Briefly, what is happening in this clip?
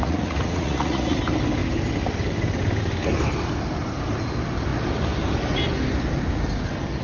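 Road traffic going by: cars and motorcycles giving a steady, even hum of engines and tyres.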